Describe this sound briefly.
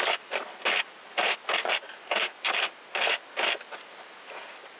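Casting off a circular knitting machine by hand with a darning needle.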